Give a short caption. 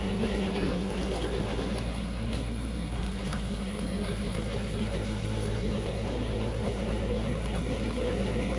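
Heavy diesel machinery engine running steadily, a low hum whose pitch wavers slightly.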